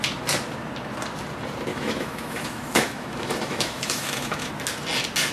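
Crinkling and crackling of glossy gift wrapping as it is worked loose and peeled open by hand at the top of a box, with a sharper click a little over two and a half seconds in.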